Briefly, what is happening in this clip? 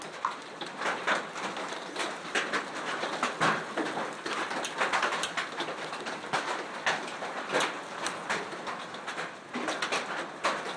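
Hail and rain pelting down: a dense, irregular clatter of many small hailstone impacts over a steady hiss of rain.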